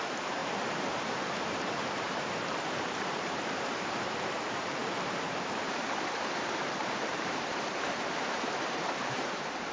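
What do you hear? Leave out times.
Shallow stream running over stones: a steady rush of flowing water.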